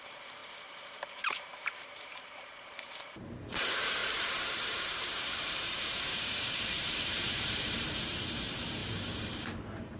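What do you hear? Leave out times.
Air hissing out of an e-scooter's front tyre valve as the valve is held open to deflate the inner tube.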